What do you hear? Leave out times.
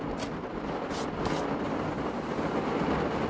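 Heavy rain hammering down on a small car's roof, heard inside the car as a steady hiss. A few sharp clicks and knocks of things being handled come through it.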